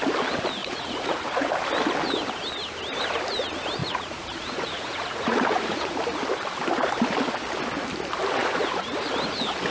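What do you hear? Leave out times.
Bread dough being kneaded by hand in an aluminium pot: quiet, irregular squishing and pressing of the dough against the pot.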